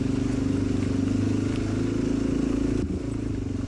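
Off-road motorcycle engine running at low speed under light throttle with a steady, even note, dipping briefly about three seconds in.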